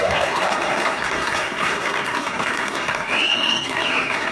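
A room of guests applauding, a dense patter of many hands clapping.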